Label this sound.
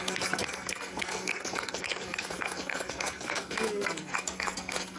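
clapping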